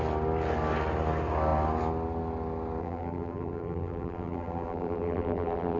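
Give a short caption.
Ravenger wood chipper's small petrol engine running steadily.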